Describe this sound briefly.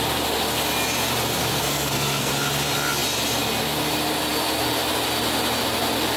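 DeWalt jobsite table saw running at full speed while pine pieces are crosscut at an angle with the miter gauge.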